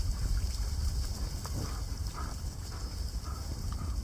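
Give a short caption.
Two-month-old puppies whimpering and yipping.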